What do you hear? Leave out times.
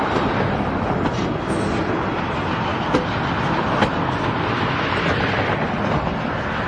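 Freight cars of a high-and-wide steel plate train, bulkhead flatcars and flatcars, rolling past: a steady rumble of steel wheels on rail, with irregular sharp clicks and clacks.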